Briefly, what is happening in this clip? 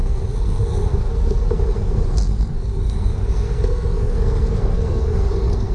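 Steady rumble of wind and road noise from a road bicycle ridden at racing speed in a pack, heard on a GoPro's microphone, with scattered short clicks and rattles from the bike throughout.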